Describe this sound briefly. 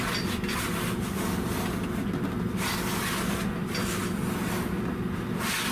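Vinyl upholstery sheet and a metal dashboard panel being handled on a workbench: rustling, rubbing and light scraping, with a few louder brushes, over a steady low hum. The sound cuts in after a moment of silence.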